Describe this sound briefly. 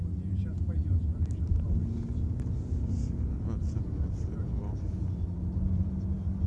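Car driving, heard from inside the cabin: a steady low engine and road rumble.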